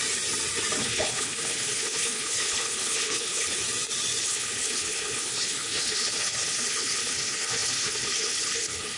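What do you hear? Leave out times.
Diced onion and green pepper sizzling steadily in hot oil in an aluminium pressure-cooker pot while being stirred with a spoon. A few short knocks of spoon and bowl against the pot break in.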